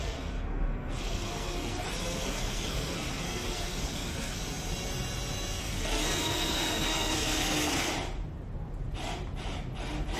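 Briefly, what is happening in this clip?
Cordless drill-driver with a Torx bit driving a screw into a melamine furniture panel: a few short bursts of the motor.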